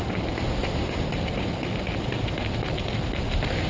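Light footfalls of a runner doing a skipping drill on a dirt path: quick, even steps about three or four a second.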